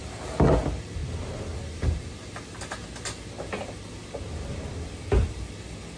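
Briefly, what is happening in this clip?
Kitchen handling sounds: scattered clicks and knocks of a container, lid and utensils being picked up and set down.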